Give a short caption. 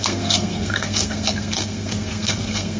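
Raccoons, a mother and her kits, chewing dry kibble: many sharp, irregular crunches and clicks, over a steady low hum.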